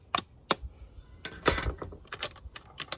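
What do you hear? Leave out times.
Metal clicking and clattering of gearbox shafts and gears being worked into the crankcase half of a Suzuki RM85 two-stroke engine during a rebuild.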